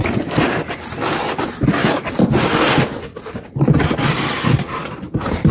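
Cardboard box and packaging being handled: rustling and scraping of foam wrap, molded paper-pulp inserts and cardboard, with a few light knocks, the last ones near the end.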